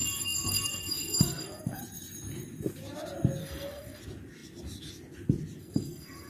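Felt-tip marker writing on a white board: a run of short scratchy strokes with a few faint squeaks as a word is written out.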